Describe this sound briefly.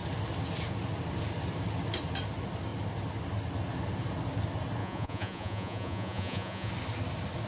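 Beaten egg and tofu frying in a stainless steel wok on a gas stove, over a steady low hum, with a few sharp clicks and scrapes of a metal spatula against the wok.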